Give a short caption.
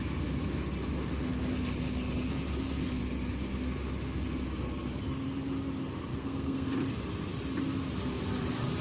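Komatsu PC130 hydraulic excavator's diesel engine running under working load, its note shifting in pitch now and then as the arm and bucket move, with a few scrapes and knocks of the bucket in gravel.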